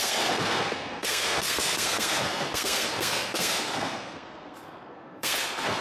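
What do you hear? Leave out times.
Canada geese honking overhead.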